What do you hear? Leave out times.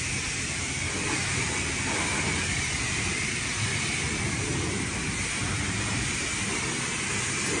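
Touchless car wash water jets spraying over the car in a steady, even hiss, with a low steady hum underneath.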